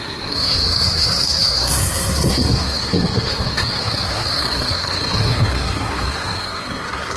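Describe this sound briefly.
Case IH 844 XL tractor's four-cylinder diesel engine pulling a seed drill across a field.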